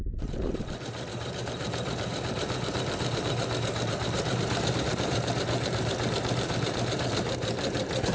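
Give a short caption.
Sewing machine running fast and steadily, its needle stitching in a rapid even rattle over a low hum.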